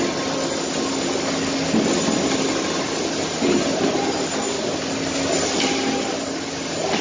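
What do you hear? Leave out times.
Mainali RB-1 automatic band saw running, its motor and conveyor giving a steady hum and whir while frozen blocks are fed to the blade.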